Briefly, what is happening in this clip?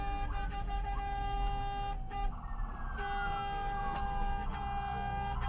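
Fire engine siren heard from inside the cab.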